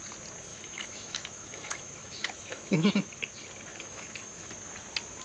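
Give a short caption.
A man eating a mouthful of grilled beef dipped in chilli sauce: soft chewing and mouth clicks.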